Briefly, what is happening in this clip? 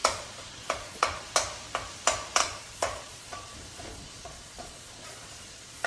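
Ground meat being stirred and broken up in a frying pan.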